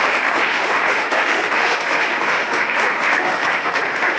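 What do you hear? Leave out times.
Audience applause: many people clapping at once, steady and sustained.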